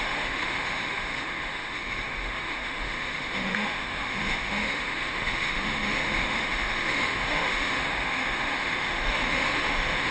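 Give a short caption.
Enduro motorcycle engine running as the bike rides a rough dirt track, with wind rushing over the microphone.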